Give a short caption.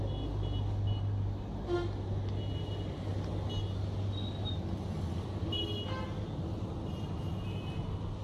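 Road traffic.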